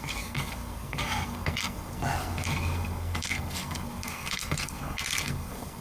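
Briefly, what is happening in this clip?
Small 3D-printed miniature figure parts clicking and tapping on a desk as they are picked up, moved and set down by hand: light, irregular clicks, a few sharper than the rest.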